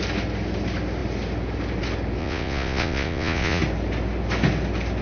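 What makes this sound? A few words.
newspaper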